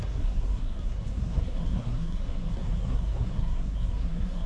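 Steady low rumble of a vehicle's engine and road noise, heard from inside the moving vehicle.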